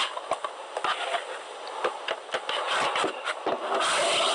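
Handling noise from a plastic DVD case turned and gripped in the hands: a run of irregular clicks and knocks, with a louder burst of rustling about four seconds in.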